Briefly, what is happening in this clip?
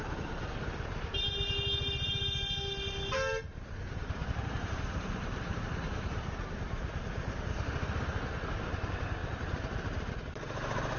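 Royal Enfield Hunter 350's single-cylinder engine running steadily in slow traffic.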